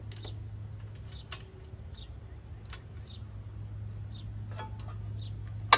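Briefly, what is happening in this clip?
Scattered metal clinks and clicks of tools and hitch hardware being worked by hand on a compact tractor's rear hitch.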